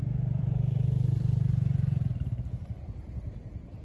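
A motor vehicle engine, most like a motorcycle, running steadily as a low pulsing drone, then fading out a little over two seconds in.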